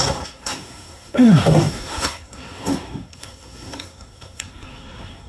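Light metal clicks and scrapes as a pick works at the small C clip on a motorcycle throttle body linkage, with a sharp click now and then. There are a couple of brief low murmurs, one at the start and one about a second in.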